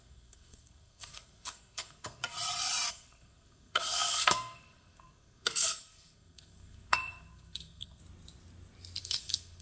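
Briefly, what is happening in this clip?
A chef's knife chopping a red onion on a wooden cutting board: irregular sharp knocks of the blade against the board.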